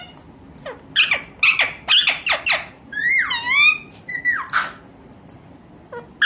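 Alexandrine parakeet calling: a run of loud squawks and chattering calls with sliding pitch for several seconds, then two short calls near the end.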